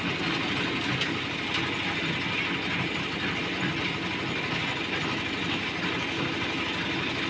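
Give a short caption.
The engine of a concrete mixer fitted with a hoist, running steadily as the drum turns.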